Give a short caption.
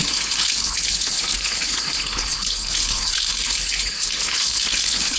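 Steady insect buzz with a short run of falling bird notes.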